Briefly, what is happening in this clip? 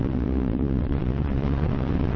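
Heavy wind buffeting on the camera microphone of a motorcycle riding at highway speed, with the motorcycle engine's steady drone underneath.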